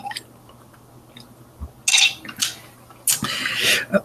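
A person sipping through a metal straw from a metal mug: faint mouth clicks, then short noisy slurps about two seconds in. A sharper click comes near the end as the mug is lowered.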